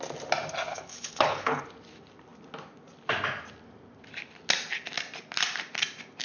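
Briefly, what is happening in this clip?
Cooked king crab legs being snapped and cracked apart by gloved hands close to the microphone.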